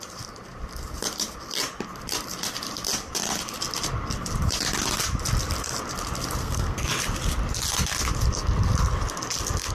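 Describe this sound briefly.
Brown packing tape being peeled and torn off a clear plastic box, with the plastic and bubble wrap crinkling and crackling irregularly, and a few longer rasping tears.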